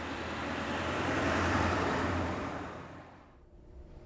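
A road vehicle passing by: the noise swells to a peak about two seconds in, then fades away.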